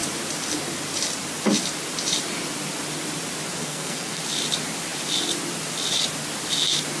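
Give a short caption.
Dovo Shavette straight razor with a Fromm blade cutting through lathered whiskers: faint, short scratchy strokes coming in quick clusters. A couple of soft knocks.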